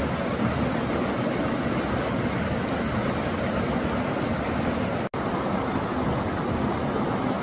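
Steady rush of a shallow, stony stream flowing over rocks, with a momentary cut-out of all sound about five seconds in.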